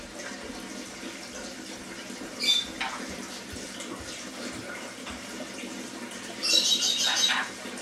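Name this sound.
conure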